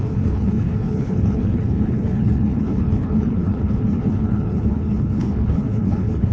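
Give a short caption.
Airbus A350 passenger cabin in flight: the steady low roar of airflow and engines, with a faint steady hum above it.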